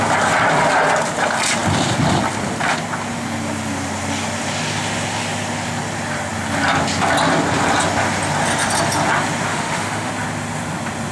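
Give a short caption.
Link-Belt 210 excavator's diesel engine running steadily under hydraulic load while its bucket crushes and breaks concrete and wood rubble, with continual crunching and cracking.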